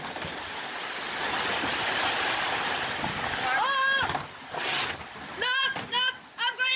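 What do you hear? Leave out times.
Heavy storm rain pouring steadily, with high-pitched voices calling and talking over it at intervals.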